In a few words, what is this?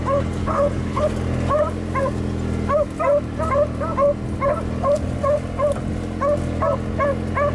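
beagle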